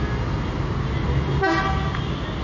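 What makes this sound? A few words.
vehicle horn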